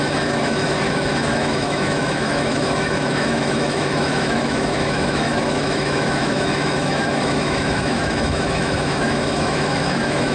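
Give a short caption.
CNC vertical lathe turning a cast iron turbo compressor housing: steady machine running and cutting noise with coolant splashing onto the spinning part.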